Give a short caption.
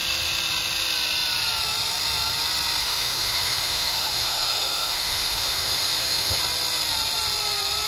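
Electric drive motor and gearbox of a homemade remote-control HMT 5911 model tractor whining steadily under load while it drags a cultivator through sand. The pitch wavers and dips slightly now and then as the rear wheels dig in.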